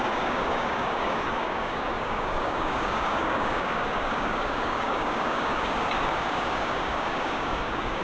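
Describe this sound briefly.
Road traffic on a multi-lane city street: a steady hiss of tyres and engines that swells and fades several times as cars go past.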